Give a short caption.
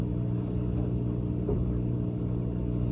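A small motor running with a steady low hum of several held tones.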